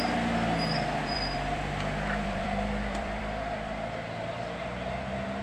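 A steady, low engine-like hum with a few held pitches, slowly fading.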